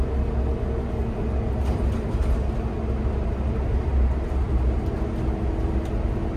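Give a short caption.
Scania Citywide city bus moving at speed, heard from inside at the driver's seat: a steady low rumble of engine and road noise, with faint engine tones drifting slowly in pitch.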